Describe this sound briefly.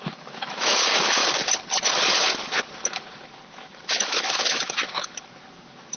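Lawn sprinkler spray sweeping over the grass near the microphone.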